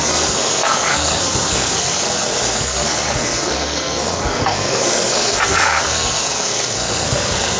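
Burger patties and sliced mushrooms sizzling steadily on a hot gas plancha, a flat-top griddle at about 400 degrees. A few short clicks come about a second in and again around five to six seconds in.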